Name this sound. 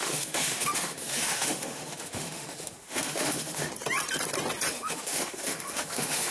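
puppy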